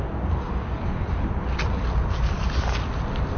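Steady low outdoor rumble with faint rustling as a fig tree's root ball and potting soil are handled in a plastic pot, and one light click about one and a half seconds in.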